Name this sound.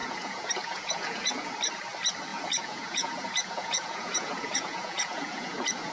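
animal call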